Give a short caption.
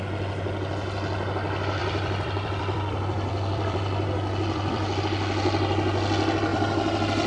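Piston engine and propeller of a Fieseler Storch-type high-wing light aircraft flying low overhead, a steady drone growing louder as it comes closer.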